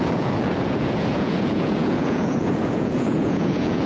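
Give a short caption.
Strong wind buffeting the microphone: a loud, steady rushing noise.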